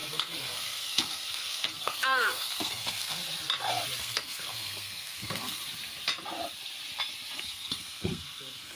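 Chicken pieces frying and sizzling in oil in a black iron karahi, with a metal ladle scraping and clicking against the pan as the meat is stirred. There is a brief squeal about two and a half seconds in and a thump right at the end.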